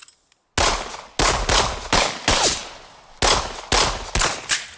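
Gunfire in a firefight: after a short hush, rifle shots ring out in quick, irregular succession, each followed by a ringing echo.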